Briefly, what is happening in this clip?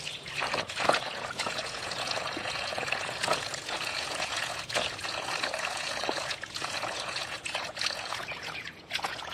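Hands washing halved green papaya in a plastic basin of water, splashing and rubbing, with water dripping; later chilies, garlic and carrot are swished in the water.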